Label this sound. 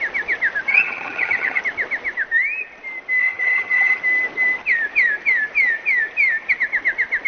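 rooster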